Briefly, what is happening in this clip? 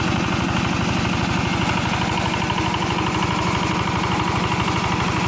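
Stationary diesel engine chugging steadily as it drives a belt-driven maize crusher that is grinding maize.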